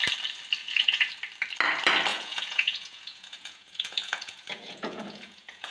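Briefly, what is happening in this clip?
Chopped ginger and garlic sizzling in hot coconut oil in a metal pot, stirred with a steel spoon that scrapes and clicks against the pot. The sizzle swells and fades as the spoon moves them around.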